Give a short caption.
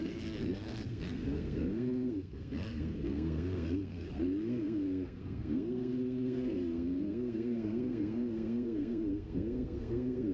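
Motocross bike engine heard at close range from the rider's helmet camera under racing throttle, its pitch climbing and dropping again and again as the rider revs out and backs off.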